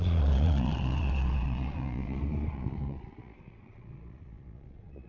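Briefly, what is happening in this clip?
F-35A Lightning II jet fighter passing over with its F135 afterburning turbofan.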